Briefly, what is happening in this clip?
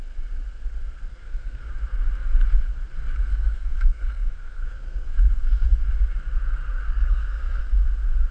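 Multirotor drone's propellers humming steadily, with heavy wind rumble on the on-board microphone.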